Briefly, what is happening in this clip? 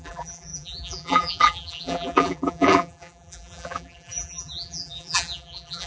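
Small birds chirping on and off, with scattered clinks and clanks of metal pots and dishes being handled.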